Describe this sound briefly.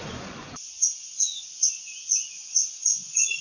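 Outdoor nature ambience of insects and birds.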